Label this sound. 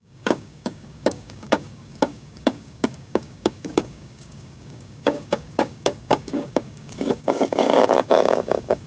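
toy figure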